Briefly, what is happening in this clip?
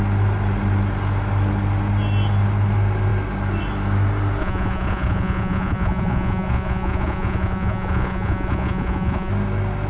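Diesel engine of a slipform curb paver running steadily as it lays a concrete road divider, a constant low hum.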